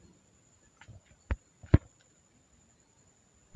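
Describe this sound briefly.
About ten faint, sharp clicks at irregular spacing.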